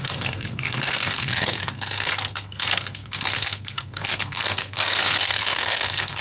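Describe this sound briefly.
A plastic bag worn as a glove crinkles and rustles as the hands squeeze and roll a soft macaroni mixture into balls.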